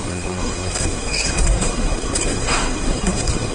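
A steady hum made up of several low, even tones, with a few faint clicks about a second in.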